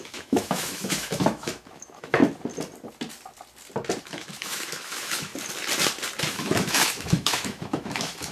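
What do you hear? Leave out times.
Doberman puppies playing and scuffling on a wooden floor, whimpering, amid many small clicks and knocks.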